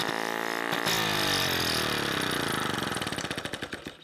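Small split-cycle two-stroke model engine running steadily, then it stops firing about a second in and coasts down, its pitch falling and its beat slowing until the flywheel spins to a stop near the end.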